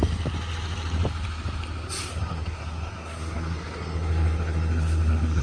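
Flatbed tow truck's engine running, a low steady rumble that grows louder in the last couple of seconds.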